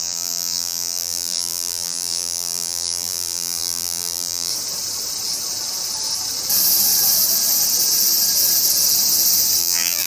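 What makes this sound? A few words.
cat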